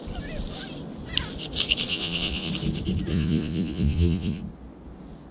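Knife blade scraping in a bundle of dry grass tinder: a sharp click about a second in, then a quick run of scratching strokes for about three seconds that stops suddenly.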